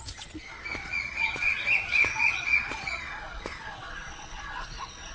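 Birds chirping against a faint outdoor background, in a busy run of short repeated calls from about one second to three seconds in, then fainter.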